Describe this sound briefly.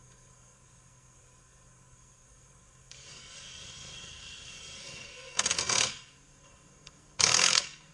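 A power drill driving screws into the wooden fence gate to mount its hardware. Its motor whines as it spins up, and it drives in five short loud bursts, over a steady low hum.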